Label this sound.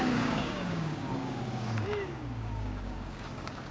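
car engine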